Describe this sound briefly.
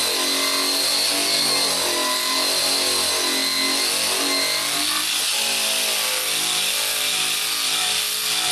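Eastwood Contour SCT rotary surface-conditioning tool running steadily, its abrasive drum stripping paint from a car's trunk lid. It makes a steady motor whine over a gritty grinding hiss, and the whine wavers in pitch.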